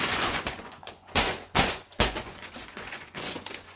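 A large sheet of parchment paper rustling and crackling as it is handled, with three louder, sharper crackles about halfway through and a run of quick small crinkles after them.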